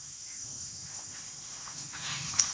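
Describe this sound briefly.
Steady, high-pitched chorus of insects droning without a break.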